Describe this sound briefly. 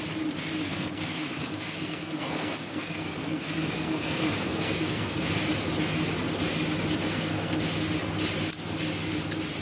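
Automatic tableware packing machine running.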